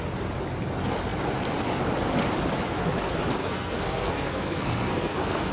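Steady wash of harbour water with wind buffeting the microphone: an even, unbroken rush with no distinct events.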